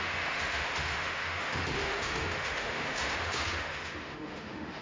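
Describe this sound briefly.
H0-scale model train, an electric locomotive hauling a long rake of passenger coaches, rolling past on the track: a steady running rumble with the motor's hum and occasional sharp clicks from wheels over rail joints.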